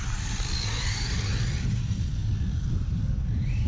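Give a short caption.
Brushless electric motor of a 1/8-scale ZD Racing RC short-course truck on a 4S battery, whining up and down in pitch several times as it accelerates and slows. Under it is a steady low rumble.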